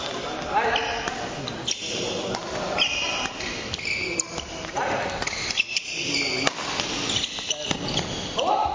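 Doubles badminton rally: rackets strike the shuttlecock with sharp cracks, and court shoes squeak in short, high-pitched chirps on the hall floor as the players lunge and turn.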